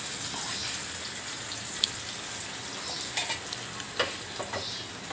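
Green chilli, garlic and cumin paste frying in a little hot oil in a small tempering pan: a steady sizzle with a few small pops.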